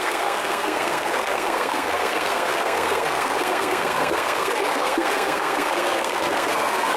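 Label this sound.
stream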